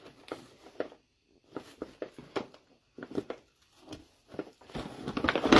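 Paper bag rustling and crinkling as a cat shifts about inside it: short scattered crackles, then a louder, continuous crinkling near the end as the cat tumbles in the bag.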